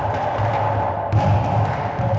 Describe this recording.
Jeux acoustiques dans une usine desaffectée